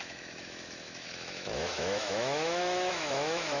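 Gasoline chainsaw running, then revved up and down several times from a little under halfway in.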